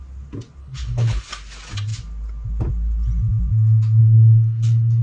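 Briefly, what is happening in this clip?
Small metal turbocharger parts and rubber O-rings handled on a plastic parts tray.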